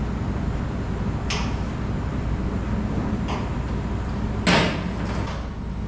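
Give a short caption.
Hard clacks and knocks of faucet parts being handled and worked loose during removal.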